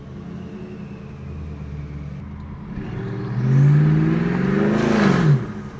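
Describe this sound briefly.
2003 Audi RS6's twin-turbo 4.2-litre V8, mufflers removed, heard from inside the cabin.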